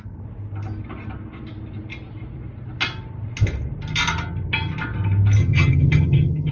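Brake pads being pried and worked out of a caliper bracket: irregular metal clinks and scrapes of the pad and a pry tool against the bracket and its clips, with a louder low rumble about five seconds in.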